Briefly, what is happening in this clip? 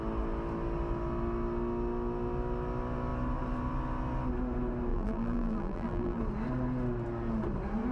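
Peugeot 106 Maxi rally car's 1.6-litre 16-valve four-cylinder engine, heard from inside the cockpit, driven hard at high revs.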